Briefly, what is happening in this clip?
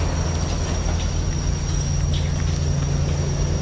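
Night insects: a steady high-pitched trill.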